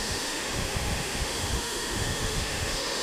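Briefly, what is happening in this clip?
Handheld electric massager buzzing steadily as it is pressed and moved over a patient's chest for chest vibration therapy.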